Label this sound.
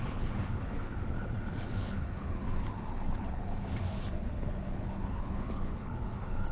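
siren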